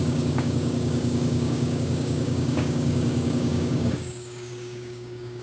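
A steady low mechanical hum, like a motor running, that starts just after the beginning and cuts off suddenly a little over three and a half seconds in, over a faint constant background tone.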